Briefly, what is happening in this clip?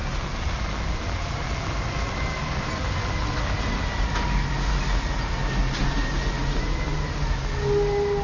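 Steady heavy rain with city traffic on a wet street.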